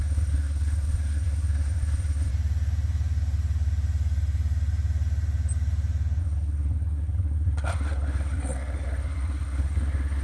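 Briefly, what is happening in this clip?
Truck engine running steadily with a deep rumble.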